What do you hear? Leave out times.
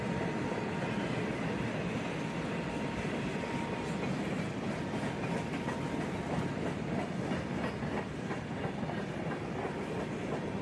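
Freight train of boxcars and covered hoppers rolling past at a steady pace: an even rolling noise of the steel wheels on the rails, with many small clicks and clatters of wheels over the track.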